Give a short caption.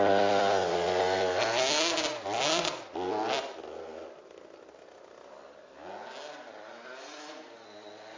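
KTM SX 85 two-stroke dirt bike engine revving hard and repeatedly, its pitch rising and falling as the throttle is worked through deep snow.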